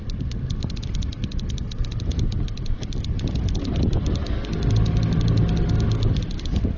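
Conventional trolling reel clicking rapidly and evenly, about eight to ten clicks a second, as its handle is cranked to bring in a hooked salmon. A steady low rumble runs underneath.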